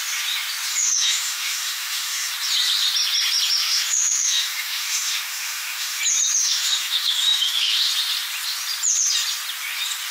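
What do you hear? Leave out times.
Forest ambience.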